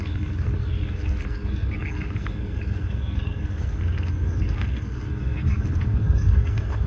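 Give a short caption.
Domestic ducklings dabbling and paddling in shallow muddy water: a scatter of short, soft ticks, splashes and chirps, over a steady low rumble.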